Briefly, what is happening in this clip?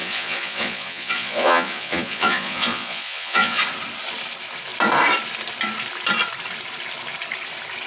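Chicken curry sizzling and frying in a steel pot while a metal ladle stirs it, with frequent scraping clicks against the pot.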